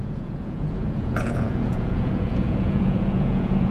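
Steady low engine hum of traffic heard from inside a car's cabin, growing gradually louder as a box truck's cab draws alongside the driver's window.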